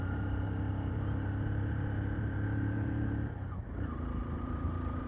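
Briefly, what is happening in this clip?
Motorcycle engine running while riding, heard from on the bike.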